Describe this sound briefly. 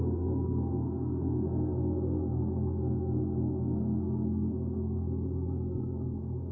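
A gong resonating continuously in a dense wash of many overlapping low tones, played without a break.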